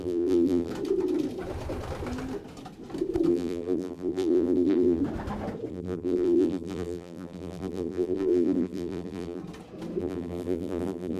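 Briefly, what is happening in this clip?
Racing pigeons cooing continuously, several widowhood cocks at once with their calls overlapping, in a small loft.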